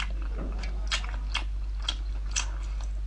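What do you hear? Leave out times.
Close-up mouth sounds of someone eating braised abalone.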